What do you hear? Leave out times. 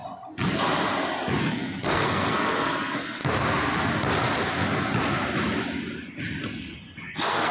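Basketball bouncing on a hardwood gym floor and striking the rim and backboard: a string of irregular, sharp thuds, each ringing on in the echoing gym.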